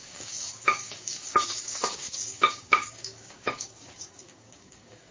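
Green chillies sizzling in hot oil in a kadai, while a metal ladle stirs them with about six sharp clinks against the pan. The sizzle dies down about two-thirds of the way through.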